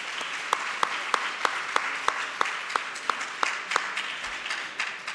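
Audience applauding, with one person's claps louder and close to the microphone at about three a second; it fades out near the end.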